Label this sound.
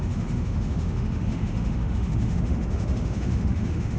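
station ambience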